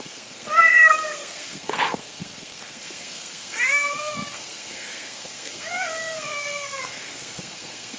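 Tabby cat meowing three times, short meows a few seconds apart, with a faint click between the first two.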